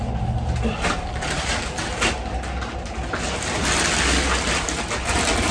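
Plastic mailing bags and a padded paper envelope rustling and crinkling as they are handled and opened, with one sharper click about two seconds in.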